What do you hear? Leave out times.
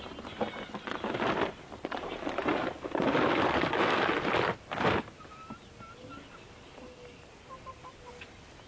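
Potting soil pouring from a bag into a wooden window box.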